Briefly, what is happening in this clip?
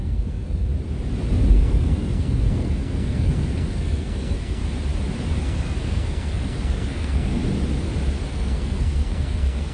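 Wind buffeting the microphone as a steady low rumble, over the wash of the sea along a ship's side.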